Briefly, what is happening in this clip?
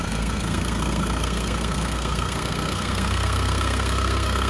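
Long-tail boat engine running steadily under way.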